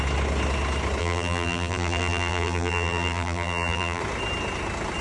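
Reversing alarm on a road-train tipper truck beeping steadily, one high tone a little over once a second, over the low steady running of the truck's diesel engine as it backs up.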